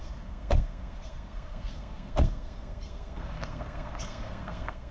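Doors of a Toyota police jeep slamming shut twice, about a second and a half apart, over a faint steady engine hum, with birds chirping.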